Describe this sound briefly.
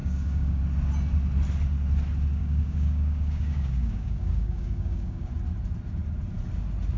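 Optare Olympus double-decker bus heard from inside the passenger saloon: its diesel engine idles while a run of short high beeps sounds.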